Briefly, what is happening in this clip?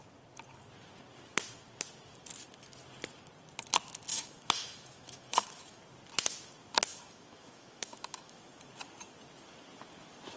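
Garlic cloves being broken from the bulb and peeled by hand on a wooden board: irregular sharp cracks and clicks with papery skin crackle, at uneven intervals.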